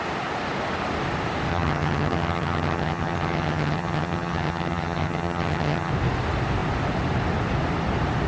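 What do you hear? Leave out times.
Water pouring down the granite walls of the 9/11 Memorial reflecting pool and spilling into its central void: a steady, loud rush of falling water.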